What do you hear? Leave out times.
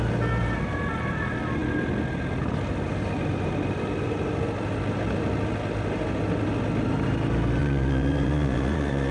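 Kawasaki Z900's inline-four engine running while riding.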